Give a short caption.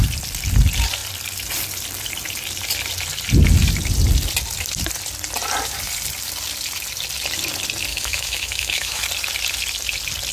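Fish pieces shallow-frying in hot oil, a faint steady sizzle.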